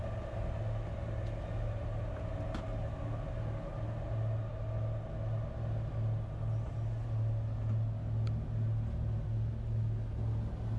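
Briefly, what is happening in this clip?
Inboard engine of a 1955 Chris-Craft Corsair cruiser running steadily under way, a loud, even low drone heard through the cabin.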